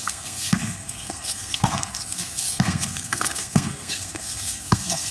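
A volleyball struck by bare hands in a rally: five sharp slaps, about one a second, as the ball is passed back and forth.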